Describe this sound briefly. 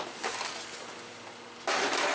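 Stiff cardboard game token sheets being handled and set down on a cloth-covered table: a few dull slaps and sliding rustles.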